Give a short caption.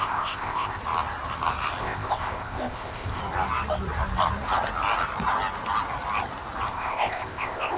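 A flock of greater flamingos calling without a break, many short calls overlapping.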